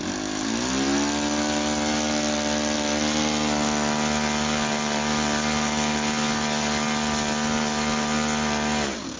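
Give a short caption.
Saito FA-62 four-stroke glow engine on an RC model plane, running on the ground with the propeller turning.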